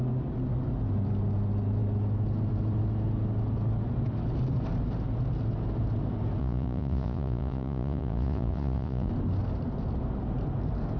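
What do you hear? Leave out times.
Car driving on a road: a steady engine drone with tyre and road noise. Its pitch steps up and down a few times as the speed changes, with occasional rattles.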